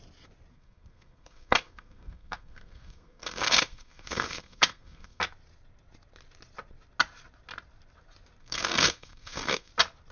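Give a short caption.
A deck of oracle cards being shuffled by hand over a table, overhand: cards flicking and slapping against one another.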